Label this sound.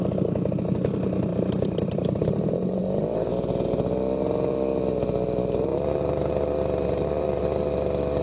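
outboard motor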